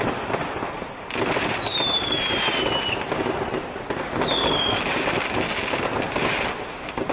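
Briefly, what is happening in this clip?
Pyrostar Sushi 192-shot aerial finale set, consumer repeater cakes, firing in a continuous barrage of pops, bangs and crackle.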